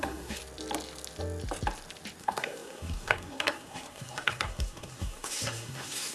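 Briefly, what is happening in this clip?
Wooden spatula stirring and scraping chicken pieces through sticky teriyaki sauce in a frying pan, in many quick strokes over a soft sizzle. The sauce is thickening over low heat.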